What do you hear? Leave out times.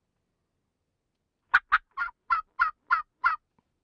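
A hunter's reed mouth turkey call yelping like a hen.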